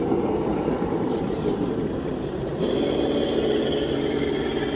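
Electric motor and gearbox of an RC crawler whining steadily as it crawls, the pitch shifting partway through with the throttle.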